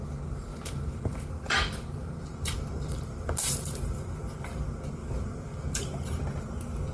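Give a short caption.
Close-up eating sounds of someone eating fried chicken and rice with their hands: wet chewing and lip smacks, with scattered small clicks and two sharper clicks.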